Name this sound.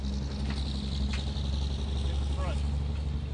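sailboat mast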